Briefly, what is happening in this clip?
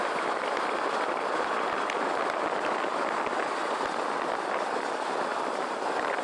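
A car driving along a paved road: steady road and wind noise.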